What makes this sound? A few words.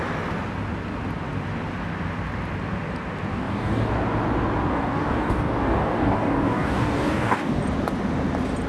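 road traffic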